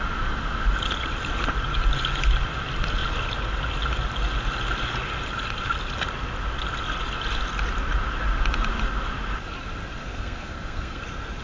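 Water splashing and gurgling at the side of a boat as a striped bass is released by hand, with an uneven low rumble of wind on the microphone. A steady high hum runs underneath and fades about nine and a half seconds in.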